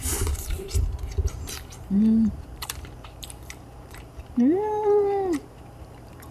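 A woman chewing a mouthful of food and humming 'mmm' with her mouth closed in delight: a short low hum about two seconds in, then a longer, higher hum that rises and holds for about a second.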